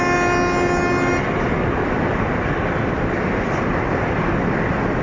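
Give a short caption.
Cruise ship's horn.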